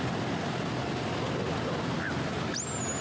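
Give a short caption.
A steady rushing noise throughout.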